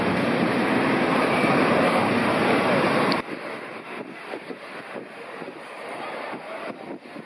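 Loud, steady street traffic noise that cuts off abruptly about three seconds in, giving way to much quieter street ambience with scattered faint clicks and knocks.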